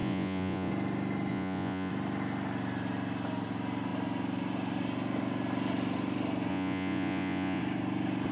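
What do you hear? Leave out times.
Can-Am Outlander 650 Max ATV's Rotax V-twin engine running at low, steady revs as the quad is ridden slowly.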